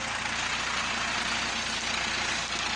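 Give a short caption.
John Deere tractor's diesel engine running steadily under load, pulling a two-bottom mouldboard plough through the soil.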